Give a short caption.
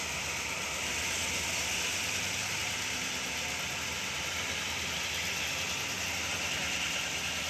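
Diesel locomotives running with a steady low engine drone and a broad hiss as the train moves along the track.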